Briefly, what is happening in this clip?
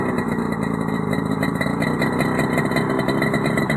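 Rotax 503 two-stroke engine of a Mosquito helicopter running.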